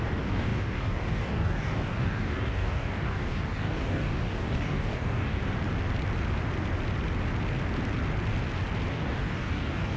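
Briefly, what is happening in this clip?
Wind rushing hard over a wing-mounted camera in flight, over the steady drone of a light single-engine propeller airplane.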